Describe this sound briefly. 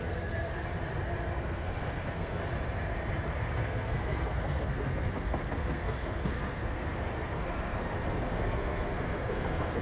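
Freight train's autorack cars rolling past, steel wheels on the rails making a steady low rumble.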